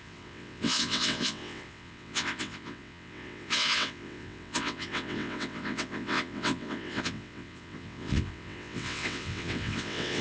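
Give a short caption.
Irregular metallic clinks, rattles and scrapes of hands working at an inverter's battery cable terminals, handling the heavy cables, terminal hardware and a black terminal cap.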